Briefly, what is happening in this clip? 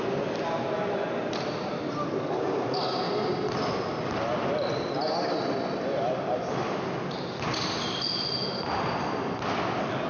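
Echoing gymnasium ambience: indistinct voices of players talking across the hall, with occasional thuds of basketballs bouncing on the hardwood court.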